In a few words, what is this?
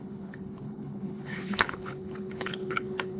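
cat toy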